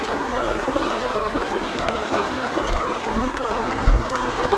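River water running over rocky riffles, a steady rushing hiss. A brief low thump about four seconds in.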